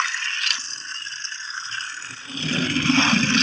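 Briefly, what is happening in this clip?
Water running steadily from an outdoor standpipe tap, splashing into a plastic bucket and onto a concrete slab.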